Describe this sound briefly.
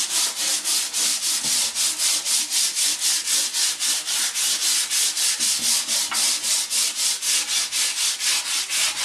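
120-grit sandpaper rubbed back and forth by hand over dried, raised drywall compound, knocking off the rough edges, in rapid, even strokes.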